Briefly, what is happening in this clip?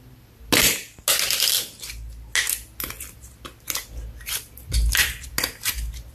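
Slime being squeezed and kneaded by hand, giving irregular wet crackles and pops.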